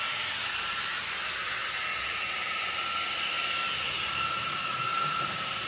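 Teqqo Powerstick Plus cordless stick vacuum running steadily: a steady high motor whine over the rush of air being drawn in.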